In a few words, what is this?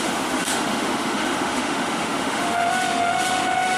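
level crossing alarm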